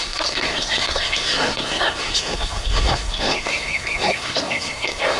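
Small birds chirping and singing, with a quick repeated trill about two-thirds of the way in, over scattered sharp clicks and knocks from cattle moving and feeding.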